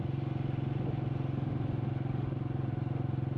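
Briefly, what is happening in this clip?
Motorcycle engine running loud and steady at an even pitch, holding one speed with no revving.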